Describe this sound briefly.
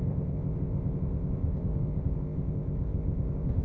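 Airliner cabin noise in flight: a steady, low rumble that does not change.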